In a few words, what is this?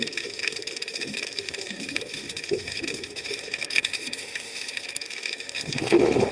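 scuba bubbles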